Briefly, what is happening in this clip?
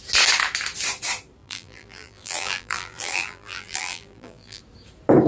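Aerosol spray-paint cans: a run of short, separate spray bursts with gaps between them, mixed with metallic clinks of the cans.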